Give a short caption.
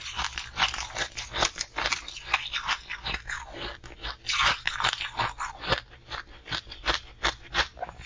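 Close-miked crunching and chewing of hard frozen ice balls: a dense, irregular run of crisp crunches as the ice is bitten and ground between the teeth.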